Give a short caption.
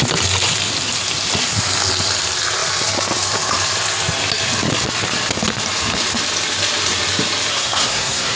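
Chopped onions sizzling in hot oil in a kadai, with a steel spoon clicking and scraping against the pan as they are stirred.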